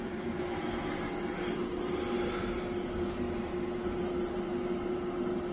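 Cooling fans of a solar inverter running under a load of about 350 watts at 20% fan speed: a steady whir with a low, even hum tone through it.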